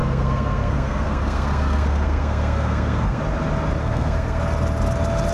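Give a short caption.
Home-built electric pickup conversion driving: steady low road and drivetrain rumble in the cab.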